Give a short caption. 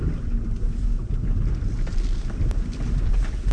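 Land Rover wading slowly through deep water: a steady low engine rumble with water washing against the body, and a few sharp knocks.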